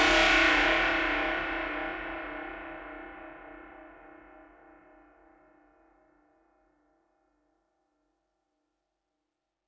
Sound effects > Other
Neural Omelette
Generic brain frying wave. Made with FL Studio.